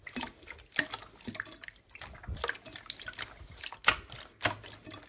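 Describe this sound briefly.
Hands squeezing and kneading clear, water-like 'fake water' slime.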